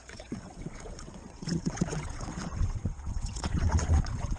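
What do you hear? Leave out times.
Kayak paddling on a river: paddle blades dipping and splashing, with water slapping against the hull.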